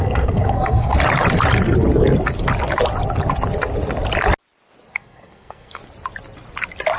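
Water splashing and lapping around a kayak with wind buffeting the microphone, full of small clicks and drips, with a few short high chirps over it. About four seconds in it cuts off abruptly to near quiet, leaving only faint drips and chirps.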